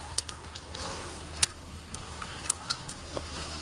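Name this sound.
campfire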